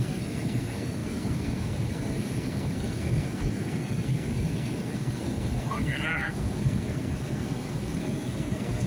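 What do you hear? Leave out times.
Steady low rumble of a car driving at highway speed, heard from inside the cabin: engine and tyre noise on the road.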